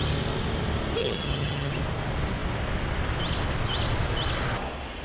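Outdoor ambience: a steady low rumble with a thin high tone above it, and birds chirping a few short notes, a couple near the start and three in quick succession past the middle. The ambience cuts off abruptly near the end.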